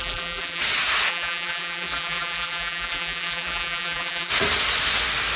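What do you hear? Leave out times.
Minced beef sizzling in a hot non-stick frying pan with onions and tomato, stirred with a wooden spoon.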